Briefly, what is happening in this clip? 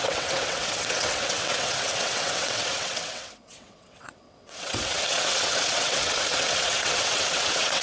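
Beef pieces bubbling and sizzling in their own juices in a pot.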